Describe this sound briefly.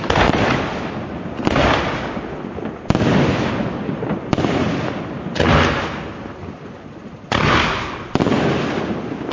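Aerial firework shells bursting in quick succession.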